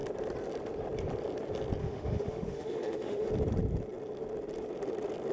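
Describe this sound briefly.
Longboard with orange urethane wheels rolling fast over asphalt: a steady wheel hum mixed with road and wind noise.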